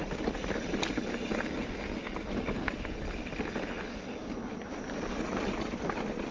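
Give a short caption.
Mountain bike rolling along a dirt cross-country trail, with wind buffeting the microphone over steady tyre noise. Scattered clicks and knocks come from the bike over bumps.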